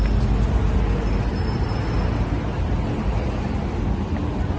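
Steady road traffic noise: a continuous low rumble of cars on the street alongside.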